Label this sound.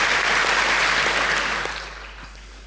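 applause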